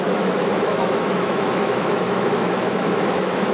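Steady machinery drone with a low buzzing hum that holds at one pitch throughout.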